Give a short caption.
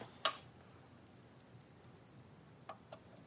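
Sharp metallic clicks and taps as the ringed piston of a Predator 420 engine is worked into the cylinder bore by hand, a small tool pressing the piston rings in without a ring compressor.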